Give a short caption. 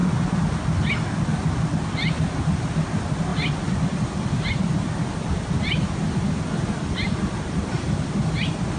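A bird calling faintly.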